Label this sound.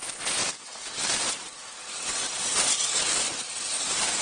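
sandblaster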